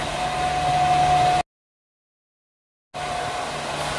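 Hair dryer running with a steady whine. About one and a half seconds in it cuts off abruptly into dead silence for about a second and a half, then the same dryer sound comes back.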